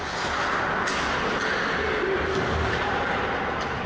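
Ice hockey play on an indoor rink: a steady hiss of skating and arena noise with several sharp knocks of sticks and puck, the first about a second in.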